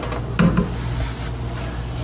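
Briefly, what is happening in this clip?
Handling sounds at a countertop toaster oven: scattered light clicks and knocks of metal.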